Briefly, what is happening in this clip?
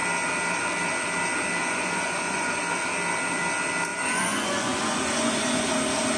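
Electric stand mixer running with a wire whisk, beating an egg batter.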